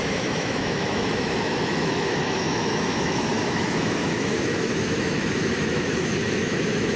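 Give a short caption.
F-35A jet engine running at ground idle: a steady turbine whine with several high tones over a rushing noise.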